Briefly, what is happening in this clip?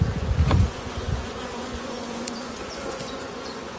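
Honeybees buzzing in a steady, faint hum over an open hive.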